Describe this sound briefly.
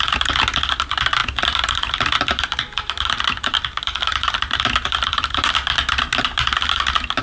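Continuous fast typing on a Keychron K14 mechanical keyboard with Gateron Brown tactile switches.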